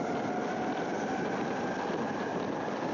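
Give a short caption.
Tram running on its rails with a steady rumble of wheels on track.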